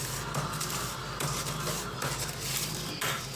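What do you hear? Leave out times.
A pizza being cut.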